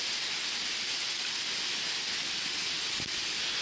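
Rain falling on a cellular polycarbonate roof, heard from inside as a steady hiss, with a single sharp click a little after three seconds in.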